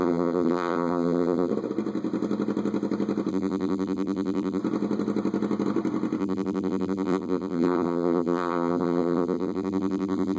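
2002 Yamaha R6 inline-four engine idling through a two-inch shorty MotoGP-style slip-on exhaust, insanely loud. The throttle is blipped twice about half a second in and twice more around seven and a half to eight and a half seconds in, each rev rising sharply and falling back to idle.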